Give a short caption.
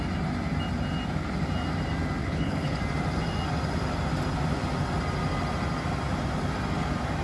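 Claas Lexion 8900 combine harvester working through barley: the steady drone of its big six-cylinder diesel with the rushing of the threshing and cutting gear.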